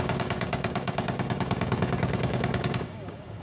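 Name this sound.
machine gun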